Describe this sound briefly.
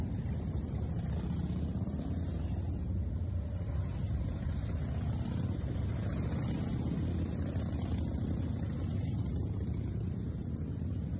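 A long procession of motorcycles riding past, many engines at once with a deep low sound.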